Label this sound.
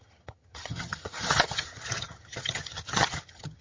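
plastic packaging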